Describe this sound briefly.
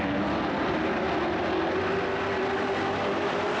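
Engines of several dirt-track race trucks running at speed in a pack: a loud, continuous drone with engine notes slowly shifting in pitch as the trucks come around and pass.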